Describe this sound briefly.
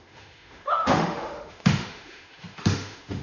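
A large play ball bouncing hard on a concrete floor.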